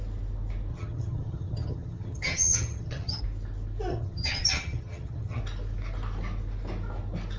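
A pet animal's short high-pitched cries, squeaks or whimpers with gliding pitch, in two clusters about two and three and a half to four and a half seconds in, over a steady low hum.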